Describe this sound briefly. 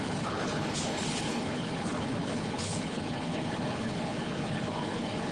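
Traction elevator car travelling through its shaft: a steady rumble of the moving car.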